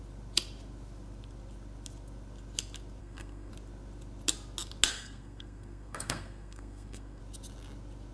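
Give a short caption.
Plastic catches of a phone's black plastic back frame clicking and snapping as a plastic pry tool lifts them: scattered sharp clicks.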